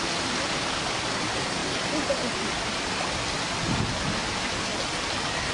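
Waterfall in an otter enclosure, falling water making a steady rushing hiss.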